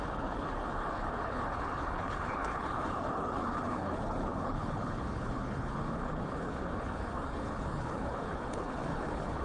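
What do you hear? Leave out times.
Steady road noise from riding a bicycle along a wet city street beside car traffic, with no speech.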